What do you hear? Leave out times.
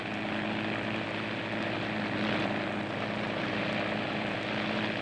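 Light propeller plane's piston engine droning steadily in flight, a constant low hum with propeller noise over it.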